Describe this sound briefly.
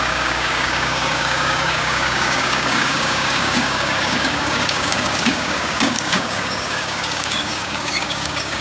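Tractor engine running steadily as it pulls a direct seeder through stubble.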